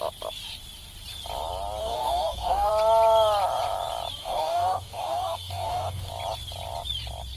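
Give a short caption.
Atlantic puffin giving its low, groaning call.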